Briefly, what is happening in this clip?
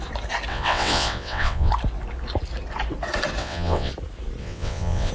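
Golden retrievers, an adult and a puppy, biting and crunching raw apple in irregular crunches and clicks.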